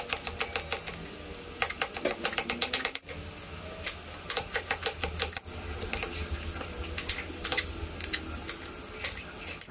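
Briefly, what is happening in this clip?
A kitchen knife chopping onion and carrot on a plastic cutting board in rapid runs of sharp taps.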